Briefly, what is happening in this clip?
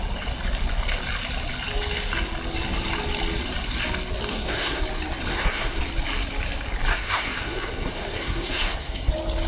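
Floor-level plaza fountain.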